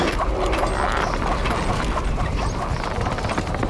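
A dense, irregular clatter of small knocks and clicks.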